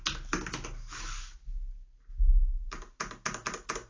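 Typing on a computer keyboard: a quick run of keystrokes, a low thump about two and a half seconds in, then another quick run of keystrokes near the end.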